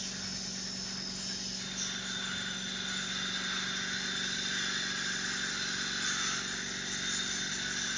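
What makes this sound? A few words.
dental suction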